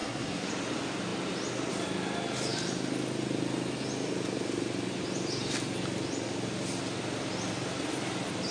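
Outdoor ambience: a steady low hum, like a distant engine, with short high chirps scattered through it about once a second.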